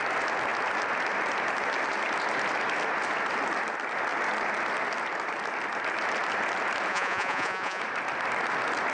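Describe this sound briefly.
Theatre audience applauding at a curtain call, a steady dense clapping.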